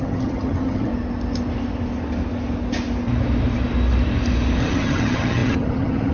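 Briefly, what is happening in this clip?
Steady machine-shop hum with scattered light metallic clicks and taps from tool handling at a stopped lathe: a carbide turning insert being changed in its holder with a hex key, and calipers set against the bar.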